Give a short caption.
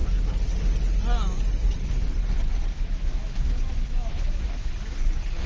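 Steady low rumble of a road vehicle driving, heard from inside the vehicle, with voices talking now and then over it.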